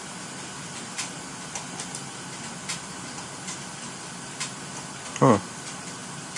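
A few scattered computer mouse clicks, single sharp ticks a second or so apart, over a faint steady hum.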